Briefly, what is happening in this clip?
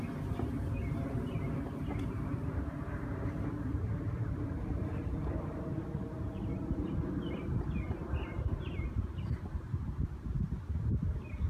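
Birds chirping in short scattered bursts over a low, steady background rumble, with occasional faint knocks.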